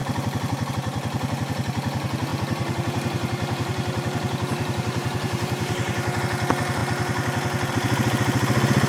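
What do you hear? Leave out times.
ATV engine idling.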